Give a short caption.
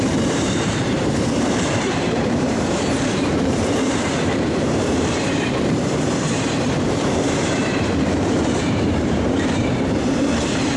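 Double-stack container train's well cars rolling past close by: a loud, steady rumble of steel wheels on the rails, with a faint, wavering high squeal from the wheels.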